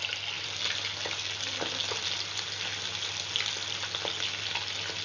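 Pieces of rohu fish shallow-frying in hot oil in a pan: a steady sizzle with scattered small pops and crackles.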